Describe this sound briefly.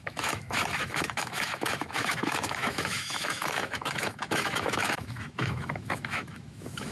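Dense crinkling, clicking and scraping from handling a freshly cooked camp meal: food packaging and utensils being worked.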